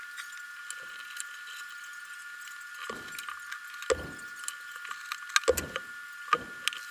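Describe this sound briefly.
Leather strips and a steel square being handled on a wooden workbench.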